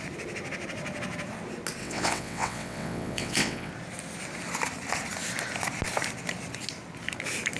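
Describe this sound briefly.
Paintbrush scratching and dabbing on drawing paper.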